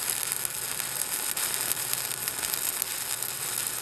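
Stick welding arc making a steady crackling sizzle: a 7018 electrode burning in an overhead fill pass, at about 118 amps.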